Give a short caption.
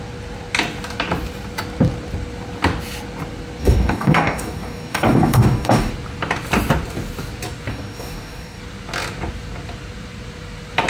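Irregular clicks and knocks of hand tools on metal during work on a scooter's exhaust fittings.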